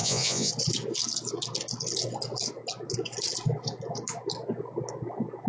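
Plastic nail-polish swatch sticks clicking against one another as they are flipped through on a swatch ring: a quick run of small light clicks, thinning out about halfway through, with a last click near the end.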